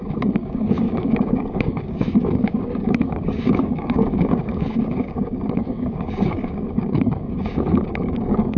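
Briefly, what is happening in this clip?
Mountain bike rolling along a gravel dirt road, heard from a handlebar-mounted action camera: a steady rumble of knobby tyres on the loose surface with constant small rattles and clicks.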